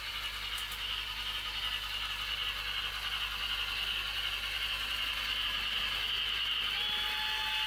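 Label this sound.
model train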